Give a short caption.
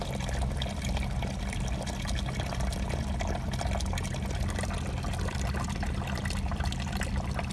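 A thin stream of milky brown fluid drains from an ATV's engine drain hole and pours steadily into a nearly full foil pan, trickling and splashing on the liquid's surface. The fluid is engine oil laden with water, drained after the engine took on water. A steady low rumble runs underneath.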